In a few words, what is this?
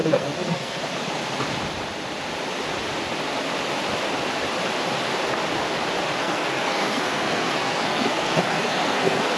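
waterfall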